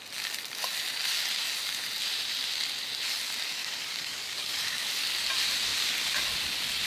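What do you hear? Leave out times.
Keichan (marinated chicken) and cabbage sizzling in a hot Turk iron frying pan over a fire, with scattered crackles.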